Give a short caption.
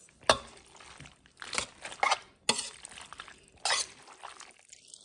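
Metal spoon stirring thick, creamy bow-tie pasta in a large pot.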